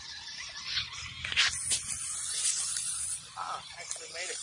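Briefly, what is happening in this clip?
Small 1/10-scale RC rock crawler driving through a shallow muddy puddle, its tyres churning and splashing water in two bursts of spray.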